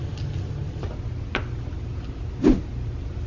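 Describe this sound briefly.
Knocks and bangs of a person climbing over a wooden partition.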